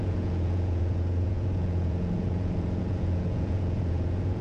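Piper Arrow's engine and constant-speed propeller droning steadily at climb power, heard inside the cockpit as a low, even hum.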